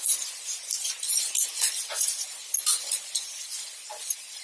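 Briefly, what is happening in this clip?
Hand-knitting: faint, irregular clicks and light clinks of knitting needles working stitches, with metal wrist bangles knocking as the hands move.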